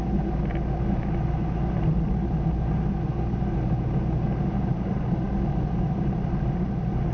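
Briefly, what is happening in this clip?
Car cabin noise while cruising on the open road: a steady low drone of engine and tyres, with the speed edging up slightly.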